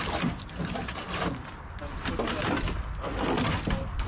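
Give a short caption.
Irregular knocks, thumps and scrapes as an old, rusty air-cooled Volkswagen engine is shoved and shifted on a plywood sheet in a pickup truck bed.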